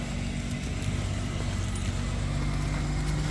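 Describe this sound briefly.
Steady low hum of a motor vehicle engine running nearby, over light street traffic noise.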